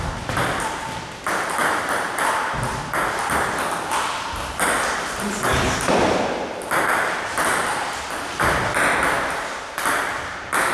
kjz big palais, gotha, tischtennis im saal - tischtennis im saal
kinder spielen tischtennis im saal des kinder- und jugendzentrums big palais.